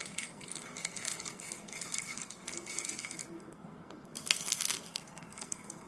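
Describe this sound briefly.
Crisp crust of a bread roll crackling and crunching as it is broken and bitten.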